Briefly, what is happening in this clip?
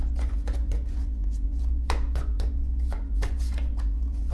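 Tarot deck being shuffled by hand and cards laid onto a wooden table.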